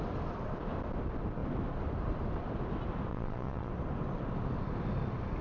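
Steady wind rush and engine noise from a Honda XRM 125 single-cylinder motorcycle being ridden, picked up by a lavalier mic mounted on the rider's helmet.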